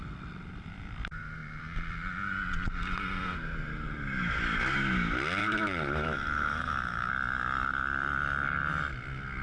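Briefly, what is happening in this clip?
Motocross dirt bike engines revving up and falling off as the bikes ride the track, over a steady high drone.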